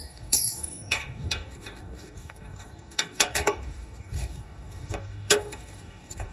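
Metal parts and hand tools clinking and clicking while the mower deck's pulley is refitted: two sharp ringing metallic clinks at the start, then scattered short clicks and knocks.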